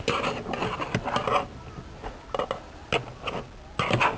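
A utensil stirring and scraping through cubed pork in a baking pan for about a second and a half, then a few sharp clinks and knocks against the pan.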